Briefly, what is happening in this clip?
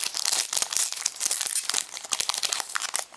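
Foil wrapper of an SP football trading-card pack being torn open and crinkled by hand.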